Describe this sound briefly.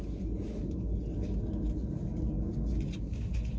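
Handling noise from a fabric net handbag holder being fitted between a car's front seats, its strap hooked around a headrest post.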